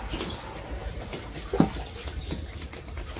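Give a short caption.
Metal wok and utensils clinking and scraping as the wok is lifted off a wood-fired stove and set down.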